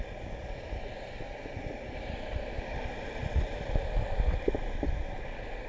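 Muffled underwater sound from a submerged camera: an uneven low rumble of water moving against the housing, with a few small knocks and gurgles and a louder stretch a little past the middle.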